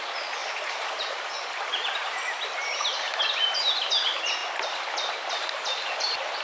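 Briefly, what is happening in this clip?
Small birds singing in quick repeated chirps over a steady outdoor hiss.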